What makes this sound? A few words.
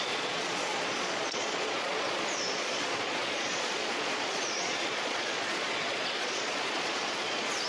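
outdoor ambience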